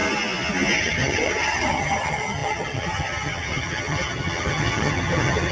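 Launch of a THAAD interceptor missile: its solid-fuel rocket motor fires from the truck-mounted launcher with a sudden loud roar that holds steady as the missile climbs away.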